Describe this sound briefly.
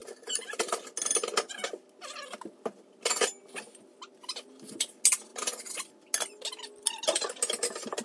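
Cookware clattering and clinking as pot lids are handled and a glass lid is set on a stainless steel saucepan, to cover the ginger syrup after it is taken off the heat. A faint steady low hum runs underneath.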